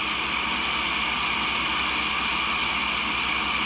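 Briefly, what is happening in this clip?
Cincinnati No. 2 tool and cutter grinder running steadily as a brazed carbide tool is ground by hand against its diamond wheel, to grind a chip out of the tool's top.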